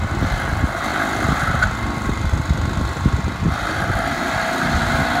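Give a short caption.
Powered walk-behind aircraft tug running steadily as it pushes a light plane backward into a hangar, with uneven low rumbling throughout.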